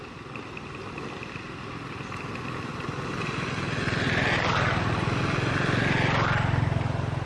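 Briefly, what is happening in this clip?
A motor vehicle passing by.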